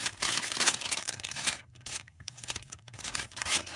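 Tissue paper inside a shoebox rustling and crinkling as it is folded back by hand. The rustling is dense and loud for the first couple of seconds, then comes in quieter, scattered crinkles, with one more loud rustle near the end.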